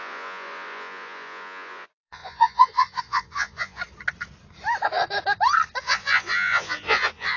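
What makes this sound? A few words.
applause and laughter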